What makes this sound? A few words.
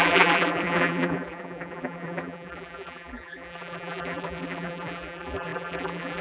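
wind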